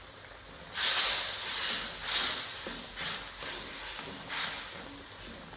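Chili sauce sizzling and hissing in a hot wok as it is stirred with a slotted spatula; the hiss starts suddenly about a second in and swells again with each stir, about once a second.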